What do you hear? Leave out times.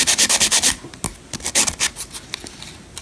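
Hand nail file rubbing back and forth across a nail tip coated in acrylic dip powder, filing down the bulky, uneven layer to shape it. Quick, even strokes come in several bursts with short pauses between.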